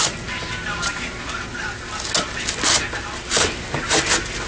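Box cutter blade slicing through cardboard in several short scraping strokes.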